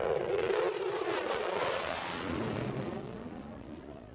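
F-16 Fighting Falcon jet passing overhead, a loud jet noise at its peak for the first two seconds, then dropping in pitch and fading away as it flies off.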